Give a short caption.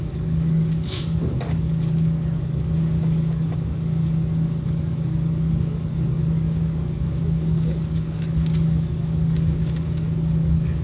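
Airbus A340 airliner heard from inside the cabin while taxiing: a steady low engine hum with a constant drone, over a low rumble.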